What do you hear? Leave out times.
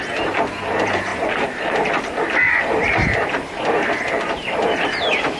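Dense, irregular metal clicking and clinking as a steel bar turns a stopped Massey Ferguson tractor's PTO shaft back and forth by hand.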